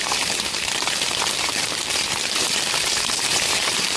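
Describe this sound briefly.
Steady hiss of rain on a tent.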